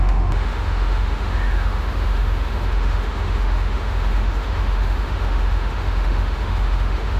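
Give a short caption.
Chainsaw cutting into the base of a tree.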